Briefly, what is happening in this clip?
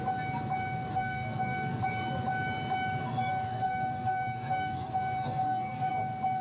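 Railway level-crossing warning bell ringing steadily.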